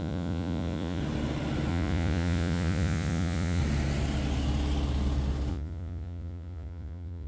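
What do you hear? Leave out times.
Small dump truck with an excavator loaded on its bed drives up and past, its diesel engine running steadily.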